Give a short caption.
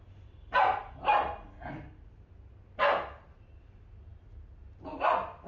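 Shih Tzu barking up at a person.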